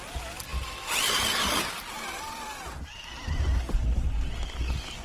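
Scale RC rock crawler trucks driving over rock in a shallow creek: a thin electric motor whine that falls in pitch, with a loud rushing burst about a second in. In the second half come low rumbling knocks under a steady high whine.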